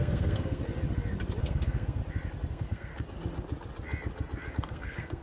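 Small motorcycle engine running at low speed, growing quieter over the second half. From about halfway in, a bird calls repeatedly, roughly twice a second.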